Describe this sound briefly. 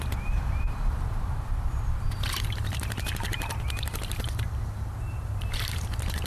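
American robin bathing, flicking its wings and body in shallow water in quick bouts of rapid splashing.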